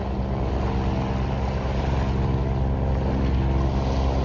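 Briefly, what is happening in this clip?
A small boat's engine drones steadily.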